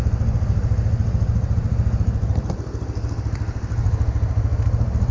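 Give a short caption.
Wind buffeting the microphone with road and traffic noise while riding a bike on a city street.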